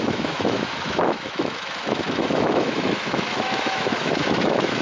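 Engines of a Chevrolet pickup truck and a line of farm tractors running at low speed as they drive slowly past.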